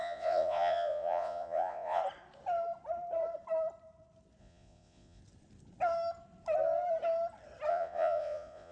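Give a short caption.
A pack of beagles baying and howling as they run a rabbit's scent trail, several dogs' voices overlapping in bursts.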